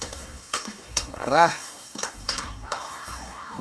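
Metal spatula scraping and clinking against the bottom and sides of a stainless steel stockpot in quick irregular strokes, stirring vegetables and black beans sautéing in oil, with light sizzling.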